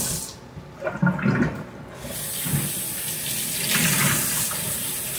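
Kitchen sink tap running water over silver being washed with soap. The water sound drops away about half a second in, with a few light knocks, and comes back about two seconds in.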